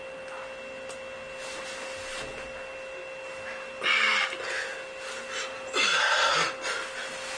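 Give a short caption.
Rustling and rubbing of clothes being handled.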